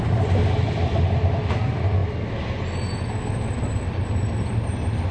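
Cummins ISL9 diesel engine of a 2011 NABI 40-SFW transit bus running, heard from on board as a steady low drone. It eases off a little about two seconds in.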